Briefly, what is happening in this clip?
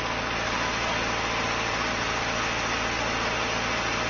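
An engine idling steadily.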